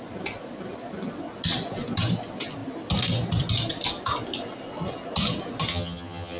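Computer keyboard typing: irregular short key clicks, starting about one and a half seconds in and coming in small clusters.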